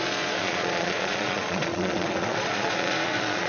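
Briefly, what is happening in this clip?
MV Agusta three-cylinder racing motorcycle engine being started and warmed up on a roller starter.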